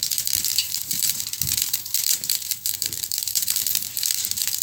fire crackling loop
A crackling fire, outdoors at night. Recorded on a smart phone and looped in REAPER. Some slight EQ adjustment applies to dampen other sounds.
Have a sound request?
crackle, crackling, fire, flames, loop, night, outdoors, pop, sparks